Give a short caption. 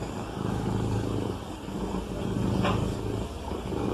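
Long-haired domestic cat purring steadily while suckling a blanket.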